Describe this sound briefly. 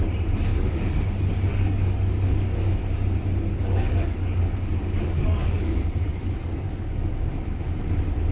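Metro-Cammell M-Train electric multiple unit running, heard from inside the carriage: a steady low rumble of wheels and running gear.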